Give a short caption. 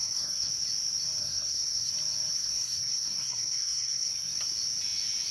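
Forest insects chirring in a steady, high-pitched, unbroken chorus with a fast pulsing texture.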